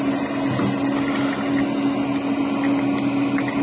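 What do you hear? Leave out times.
A steady mechanical hum with a few faint clicks scattered through it.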